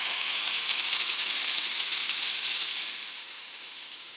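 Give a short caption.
Homemade foam RC airplane's electric motor and propeller whining, rising in pitch as the throttle opens.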